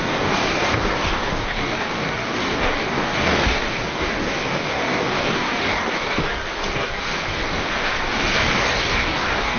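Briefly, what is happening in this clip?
Steady rushing of whitewater rapids, with wind buffeting the microphone in low, uneven rumbles.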